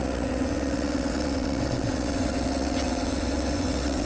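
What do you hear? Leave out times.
Loader engine working under load, its pitch rising and falling as the machine scoops and carries straw-pack bedding and manure.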